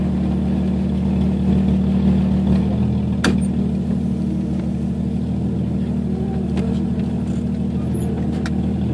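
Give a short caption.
1992 Jeep Cherokee XJ's 4.0-litre straight-six, straight-piped from the catalytic converter back, heard from inside the cab while driving.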